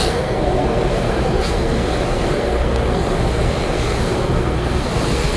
Train stops, Through trains, Sony PCM D50 + Soundman OKM II